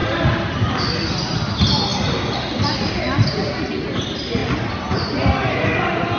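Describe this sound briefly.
Indoor basketball game: a basketball bouncing on the gym court among players' and spectators' voices, all echoing in a large hall.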